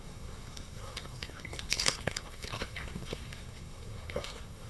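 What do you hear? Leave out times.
West Highland terrier crunching and chewing a slice of cucumber.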